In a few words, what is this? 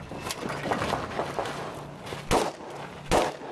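pistol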